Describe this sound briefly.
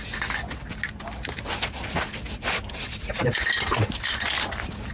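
Aerosol spray can of primer hissing in long bursts.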